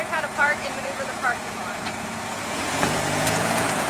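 Chevrolet Cobalt's four-cylinder engine running as the car pulls away, its low hum coming up about three seconds in. Earlier, a quick run of short high chirps.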